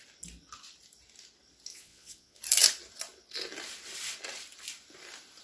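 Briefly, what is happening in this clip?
Crisp pani puri shells being bitten and chewed, in short scattered crunches.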